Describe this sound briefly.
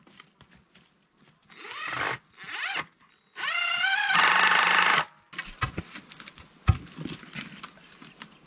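Cordless drill whining up to speed and driving screws into wooden posts and planks.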